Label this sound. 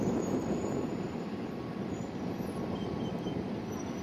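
car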